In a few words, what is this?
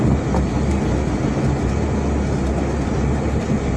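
car interior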